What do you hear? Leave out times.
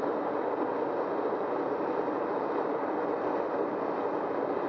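Large gas blowtorch burning with a steady rushing flame, heating an aluminium housing for soldering.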